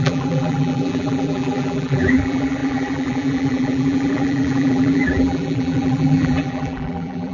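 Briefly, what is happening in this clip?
FDM 3D printer running a print.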